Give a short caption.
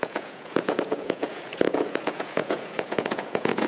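Fireworks going off across the town.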